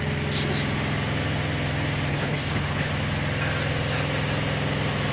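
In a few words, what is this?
train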